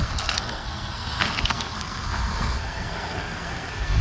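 Wind buffeting the microphone over the steady splashing of a pond fountain, with a few light clicks about half a second and one and a half seconds in.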